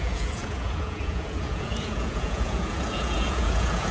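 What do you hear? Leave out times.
Mahindra Bolero's diesel engine running at low speed as the SUV pulls in and stands, a steady low rumble.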